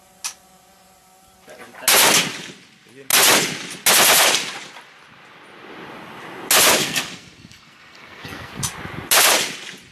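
Type 56 assault rifle (7.62×39mm) firing: about five loud reports spaced one to three seconds apart, each with an echoing tail. The one near the middle is longer than the rest.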